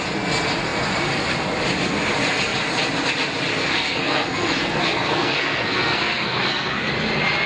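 Jet noise from the Beriev Be-200's two turbofan engines as it flies a low pass. The noise is loud and steady, and a thin high whine rises slowly in pitch near the end.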